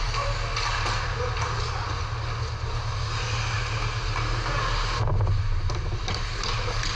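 Ice hockey game sound in the rink: a steady low rumble and hiss, a few sharp clacks, and one heavy thud about four and a half seconds in, the loudest moment.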